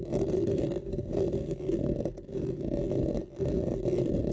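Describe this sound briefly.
Fingernails scratching and rubbing a microphone's foam windscreen right against the capsule: a dense, muffled, bass-heavy scratching, nearly unbroken.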